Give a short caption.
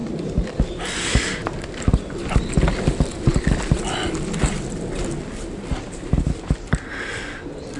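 Wheelchair rolling over uneven concrete paving, its wheels and frame giving off irregular clicks and knocks.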